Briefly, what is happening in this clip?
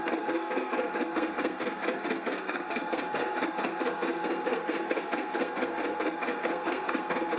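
Indexable face mill cutting iron on a milling machine: a steady, fast, even pulsing as the inserts cut, over a steady high hum.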